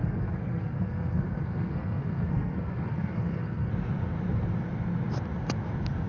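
Steady low rumble of road and engine noise inside a car's cabin while driving at highway speed, with a few light clicks near the end.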